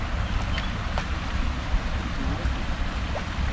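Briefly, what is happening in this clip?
Shallow stream water running steadily over rocks, with a few short knocks and splashes from people wading and turning over stones by hand.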